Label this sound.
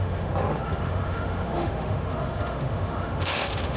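car interior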